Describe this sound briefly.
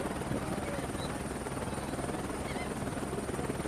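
Steady, ragged low rumble of wind buffeting the camera microphone, with faint distant shouts from the field.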